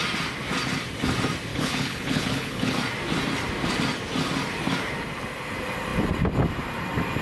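Passenger train passing at speed on the main line, its wheels clattering over the rails in an even beat of about two knocks a second over a steady rumble.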